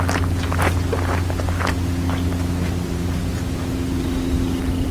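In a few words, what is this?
footsteps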